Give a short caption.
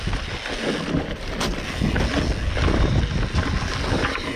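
Mountain bike riding fast down a dirt forest singletrack: wind buffeting the camera microphone, with the tyres rolling over the trail and frequent knocks and rattles of the bike over roots and bumps.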